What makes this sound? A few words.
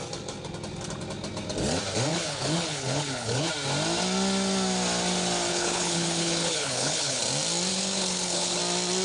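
chainsaw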